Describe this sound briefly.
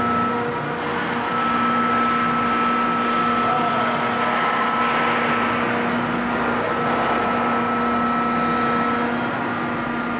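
Builtrite 2100-SE stationary electric material handler running, its electric motor and hydraulic pump giving a steady hum and whine. The boom and grapple move, with a few swells of rushing noise over the hum.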